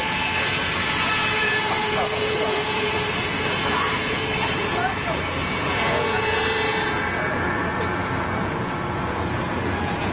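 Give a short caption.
Magician's large circular buzz saw running: a steady whirring with whining tones.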